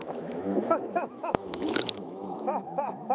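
Jet ski engine running with a wavering, changing pitch while water sloshes and gurgles around the hull, with a splash of spray about one and a half seconds in.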